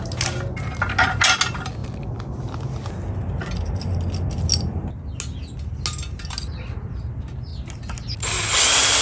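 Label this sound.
cordless drill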